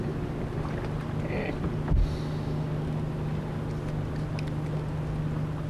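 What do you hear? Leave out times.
Steady low electric hum of a boat motor, most likely the bass boat's trolling motor holding position.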